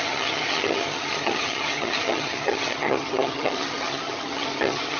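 Beef mince frying in oil in a non-stick pan, sizzling steadily while a wooden spatula stirs and scrapes it, with scattered light scrapes and taps against the pan. A faint steady hum runs underneath.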